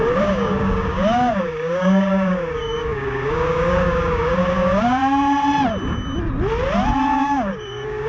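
FPV racing quadcopter's brushless motors (Racerstar 2205 2300kv) spinning 5-inch three-blade props, whining and surging up and down in pitch as the throttle is worked, with brief drops about six and eight seconds in.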